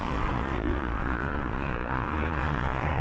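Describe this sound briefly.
City street ambience at night: steady traffic noise from cars running along a busy road, with the general hum of a crowded pavement.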